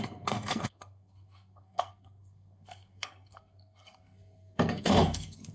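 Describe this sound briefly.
Small metal clicks, taps and knocks from the chainsaw's side cover and bar nuts and a steel T-wrench being handled and fitted during assembly, with a few louder thunks.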